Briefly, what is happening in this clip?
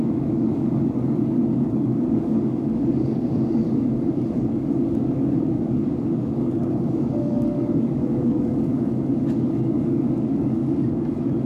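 Steady in-flight cabin noise of a Boeing 737-800, heard inside the cabin: an even low rumble from its CFM56-7B turbofan engines and the airflow over the fuselage, with no change in pitch or level.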